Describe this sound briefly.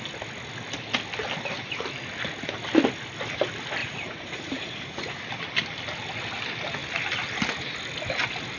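Muddy water sloshing and splashing as people wade and work in a shallow flooded pool, with scattered short knocks and clicks over a steady high whine.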